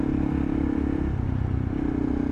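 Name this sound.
motorcycle engine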